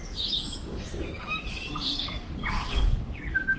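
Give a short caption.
Tui singing: a run of varied short notes, chirps and sharp clicks, high and low mixed, in phrases with brief gaps between them.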